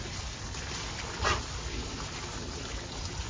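Water trickling and splashing in a plastic tub as a wet dog is washed, steady throughout, with one brief sharper noise a little under one and a half seconds in.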